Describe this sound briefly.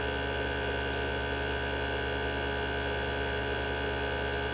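Mini benchtop centrifuge running at a constant speed: a steady motor whine over a low hum.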